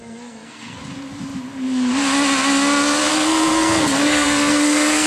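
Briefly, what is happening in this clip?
Rally cars running flat out one after another, engines at high revs. Pitch climbs and drops in steps as they shift gear, with brief quieter gaps between passes. Among them is a Peugeot 207 S2000 with its two-litre naturally aspirated four-cylinder.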